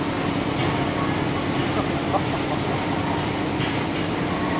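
Steady hum of machinery running in the steam shed, with a few faint ticks.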